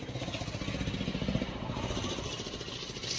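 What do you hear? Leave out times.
A motor vehicle passing close by on the road.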